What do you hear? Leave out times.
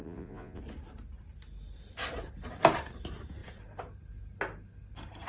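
A wooden clock case being taken apart by hand.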